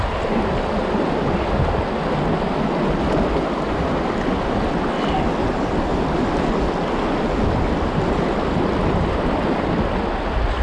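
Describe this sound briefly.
Steady rush of a fast, riffled river's current, with wind buffeting the microphone in uneven low gusts.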